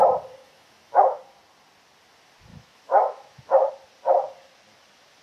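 Karelian Bear Dog giving six short barks close to the microphone, in two runs of three.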